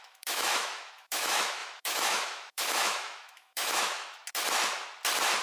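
Canik TP9 Elite-S Combat 9mm pistol firing factory-new 124-grain FMJ rounds in slow, steady succession: about seven loud shots, roughly one a second, each trailing off in a short echo.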